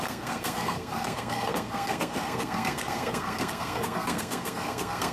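HP DeskJet 4220e inkjet printer starting a print job. There is a loud mechanical clatter right at the start, then a steady run of clicking from the paper feed and print mechanism.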